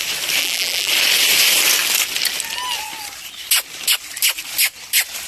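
A rushing, hissing noise for about two seconds, then a faint short squeak, then five sharp clicks in quick even succession, about three a second.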